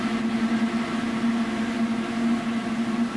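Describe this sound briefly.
Experimental drone-noise track: a loud, steady drone of layered sustained tones, strongest low in pitch, under a hissing wash of noise, unchanging throughout.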